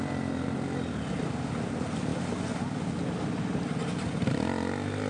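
Dirt bike engine revving under load as its rear wheel spins in a shallow rocky river, churning up water spray. The revs rise and fall about four to five seconds in.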